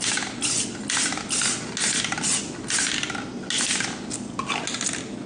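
Aerosol spray paint can giving a rapid series of short hissing bursts, about two a second, as light shading strokes. The bursts thin out and stop about five seconds in.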